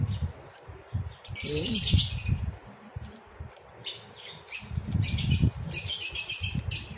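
Small birds chirping in bursts of rapid, high-pitched notes, one burst about one and a half seconds in and a longer run in the second half.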